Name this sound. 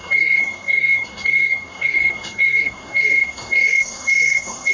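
reversing alarm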